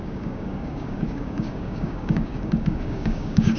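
Stylus writing on a pen tablet: faint, irregular scratching strokes as a word is handwritten, with a louder stroke near the end.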